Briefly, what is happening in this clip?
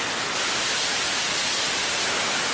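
Freefall wind rush on a skydiver's helmet camera: a loud, steady roar of air.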